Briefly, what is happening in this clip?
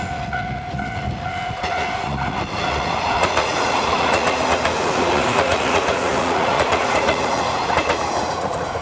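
Electric train running past over a level crossing.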